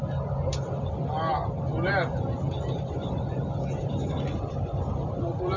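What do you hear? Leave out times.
Steady engine and road rumble heard from inside the cab of a moving vehicle.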